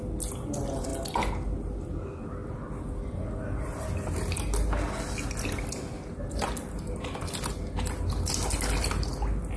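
Small splashes and drips of water from a hand stirring and lifting fish in a shallow tub. The splashes are irregular, with sharper ones about a second in and near the end, over a faint steady hum.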